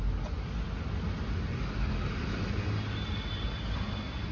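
Steady low rumble with a hiss over it: the background machine noise of a car-wash workshop. A faint high whine comes in about three seconds in.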